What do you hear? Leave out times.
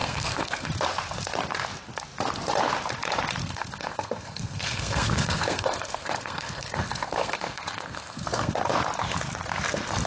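A burning wooden house crackling and popping, with many irregular sharp cracks over a steady noise.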